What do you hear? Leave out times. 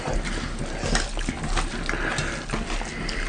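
Eating sounds: fingers squishing rice and curry together on metal plates, wet and sticky, with scattered small clicks of food and fingers against the plates.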